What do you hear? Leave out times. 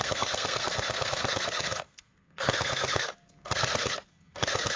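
Airsoft MP5 firing on full auto in six bursts.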